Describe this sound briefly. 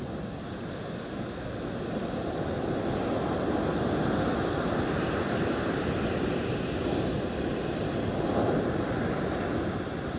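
Surf breaking and washing up a sandy beach, with wind buffeting the microphone.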